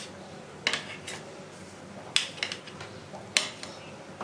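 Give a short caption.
Kitchen knife cutting a boiled potato on a ceramic plate, the blade clicking against the plate at irregular moments.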